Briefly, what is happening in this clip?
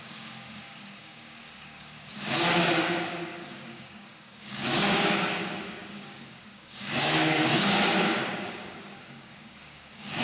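Porsche 991.1 GT3 RS's 4.0-litre flat-six, fitted with a GMG WC center section exhaust and WC-EVO long tube headers, idling and revved in quick throttle blips. There are five blips, two of them close together, each rising sharply and falling back to idle.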